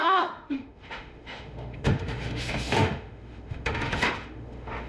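A man's voice in a drawn-out high-pitched shout that ends about half a second in, followed by a string of separate knocks and clatters from kitchen cabinets and drawers.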